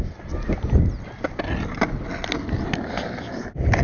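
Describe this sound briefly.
Skateboard wheels rolling over asphalt and concrete, with repeated sharp clacks and knocks as boards hit the ground.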